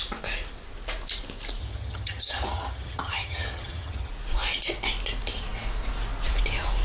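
Close-miked chewing of KFC fried chicken, with a run of short, sharp mouth clicks, and soft whispering now and then.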